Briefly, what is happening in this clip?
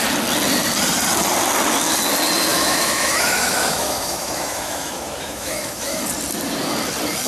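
Brushless electric Traxxas RC truck running laps on sandy dirt.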